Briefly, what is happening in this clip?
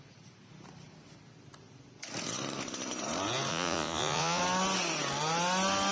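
Maruyama brush cutter's small 24cc two-stroke engine: a few short knocks.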